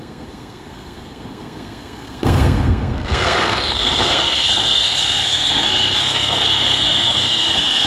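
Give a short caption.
Aerial firework shells bursting overhead.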